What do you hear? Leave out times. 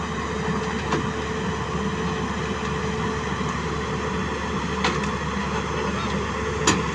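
JCB 205 tracked excavator's diesel engine running steadily as the boom and bucket are lowered.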